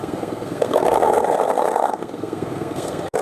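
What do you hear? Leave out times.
Two South American sea lions calling in turn.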